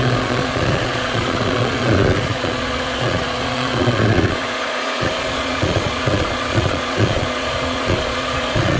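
Electric hand mixer running steadily, its beaters whisking a bowl of eggs and cream, with a constant motor hum.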